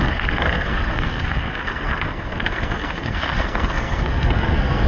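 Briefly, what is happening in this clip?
Wind rumbling on a helmet-mounted action camera's microphone as a Specialized Enduro mountain bike rolls fast down a dry, leaf-covered dirt trail, its tyres rumbling and crunching over leaves.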